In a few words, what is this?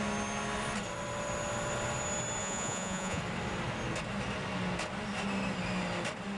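race car engine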